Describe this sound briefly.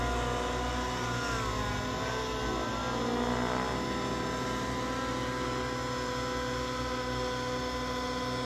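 Two radio-controlled nitro helicopters, a Gaui NX7 and an Align T-Rex 700 Nitro, flying together: glow engines and rotor blades running with a steady whine whose pitch rises and falls now and then as they manoeuvre.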